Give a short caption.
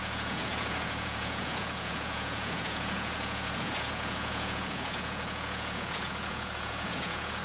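Tractor engine running steadily under load as it pulls a Case 230 small square baler baling hay.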